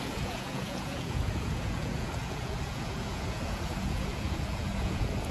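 Steady seaside rush of wind buffeting the microphone, with small sea waves washing against the rocky shore underneath.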